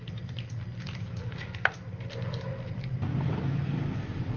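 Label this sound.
food packet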